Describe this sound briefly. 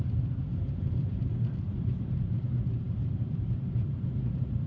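Steady drone inside the cabin of a Boeing 737-400 climbing after takeoff: its twin CFM56 turbofan engines and the rush of air over the fuselage, heard from a window seat over the wing, with a low hum and an even hiss above it.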